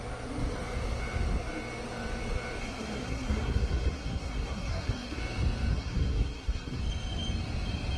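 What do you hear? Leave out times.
Hankyu electric train at a station.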